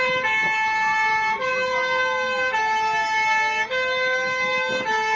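Emergency alert alarm, rated as Algeria's: two sets of steady high tones alternate about once a second over a police-style siren that slowly rises and falls in pitch. It starts with a short click.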